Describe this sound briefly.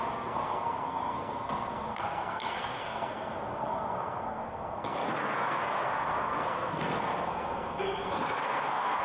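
Racquetball rally: the rubber ball cracking off racquets and off the front wall, side walls and floor at irregular intervals, each hit ringing in the enclosed court.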